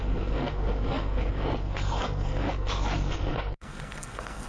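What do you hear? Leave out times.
Close-up eating: dense, rapid crunching and biting of hard pink balls, over a steady low hum.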